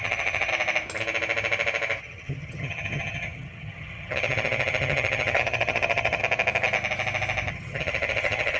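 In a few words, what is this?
animal calls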